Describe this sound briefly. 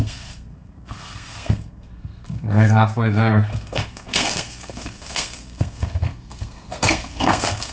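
Handling trading cards: clear plastic top-loaders clicking against each other.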